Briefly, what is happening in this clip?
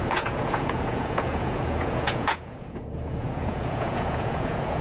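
Steady aircraft cabin hum, with a few sharp clicks and knocks as a folding business-class tray table is unfolded and handled.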